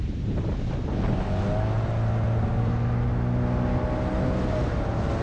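An engine running at a steady pitch, building from about half a second in and then holding, over gusty wind noise on the microphone.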